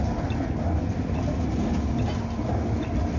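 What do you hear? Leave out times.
Articulated light-rail tram rolling past on street tracks.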